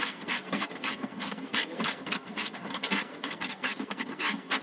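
Rapid, irregular clicks and scratches of hands handling parts inside a car door during a power window mechanism replacement.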